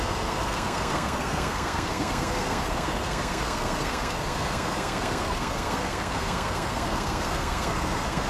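Steady rush of shallow creek water running over rocks in a riffle, with an uneven low rumble underneath.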